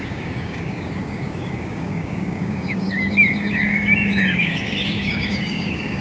Pflügerstraße, Berlin, Deutschland - Birds at Dawn
If you can't sleep, you can still record - and even at a time when you would normally sleep...
And it's beautiful to do that.
From top floor window to backyard.
On a Sony PCM100 with mics in pan mode
8 June 2020, ~04:00